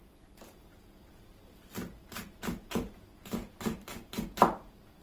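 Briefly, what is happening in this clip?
Knife chopping vegetables on a cutting board.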